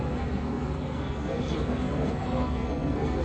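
Steady low rumble of background noise with faint, indistinct voices.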